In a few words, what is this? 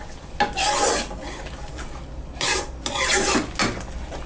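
ladle stirring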